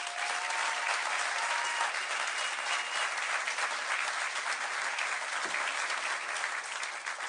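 Audience applauding for a speaker called to the podium, a steady patter of many hands clapping that begins to die away near the end.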